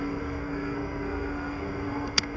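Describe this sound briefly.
Computer mouse clicking about a dozen times at irregular intervals over a steady low hum.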